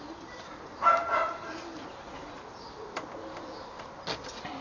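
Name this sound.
outdoor ambience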